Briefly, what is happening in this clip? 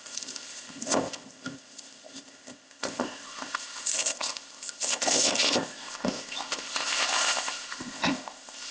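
Camp gear being handled: rustling and scattered light clicks and clinks of small metal and plastic items.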